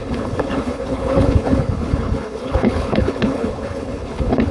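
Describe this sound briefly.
Honeybee colony humming steadily from an opened hive.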